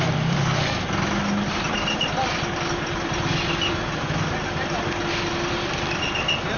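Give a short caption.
Heavy vehicle engines running steadily as a Tamil Nadu state transport bus climbs around a tight hairpin bend.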